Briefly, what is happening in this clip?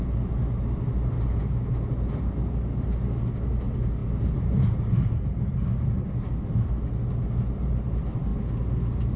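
Steady low rumble of an Amtrak Cascades passenger train running along the track, heard from inside a coach, with a few light knocks scattered through it.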